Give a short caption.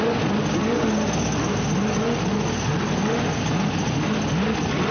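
Rock bouncer buggy's engine revving hard on a steep climb.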